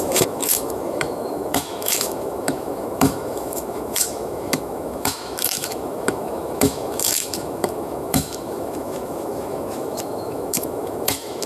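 Axe blade chopping into a log, cutting a notch: sharp separate strikes about once a second, a pause of a couple of seconds about two-thirds of the way through, then a few more strikes near the end.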